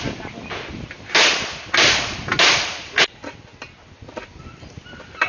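Small kitchen knife working on a steel plate while cutting shallots and chillies: three short swishing strokes between about one and two and a half seconds in, then a sharp click of the blade on the plate, then a few light taps.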